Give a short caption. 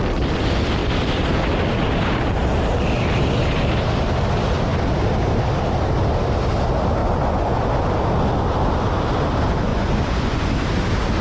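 Strong wind buffeting the camera microphone.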